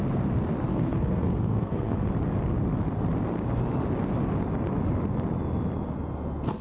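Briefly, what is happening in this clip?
Onboard sound of a HobbyZone Super Cub RC plane's electric motor and propeller running steadily, mixed with wind rushing past the camera.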